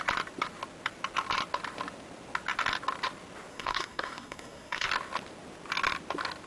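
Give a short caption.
LULA magazine loader pressing 7.62 mm cartridges one at a time into an AK-47 magazine.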